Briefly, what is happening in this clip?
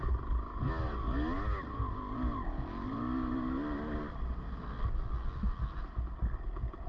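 Off-road racing engine revving up and down over and over, with a constant rough rush of wind and rattling under it.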